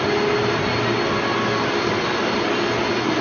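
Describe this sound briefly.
Milling machine running, its spinning multi-tooth cutter cutting the teeth of a worm gear: a loud, steady machining noise with a faint hum under it.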